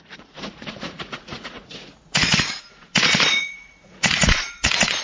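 Four loud shots from an AR-style semi-automatic rifle in the second half, each followed closely by the clang of a steel target being hit and a brief metallic ring. Before them comes a couple of seconds of quieter rapid clicking and clatter.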